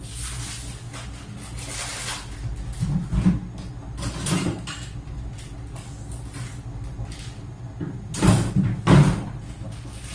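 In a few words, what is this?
kitchen handling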